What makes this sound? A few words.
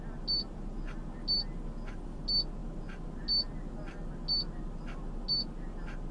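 warning chime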